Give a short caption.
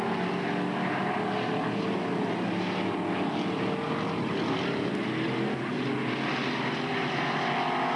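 A pack of dirt-track stock cars racing, several engines running at once with their pitches rising and falling as the drivers work the throttle.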